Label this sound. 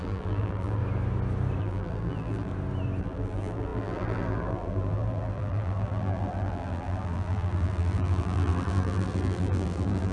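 engine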